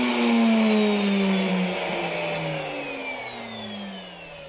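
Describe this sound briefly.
Bosch router motor, running with its faulty power switch bypassed, starting suddenly and spinning up at its lowest speed setting.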